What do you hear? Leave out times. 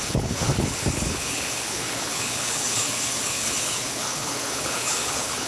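Motorised sheet-metal bending machine working.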